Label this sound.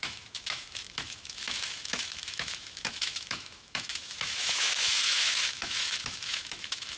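axe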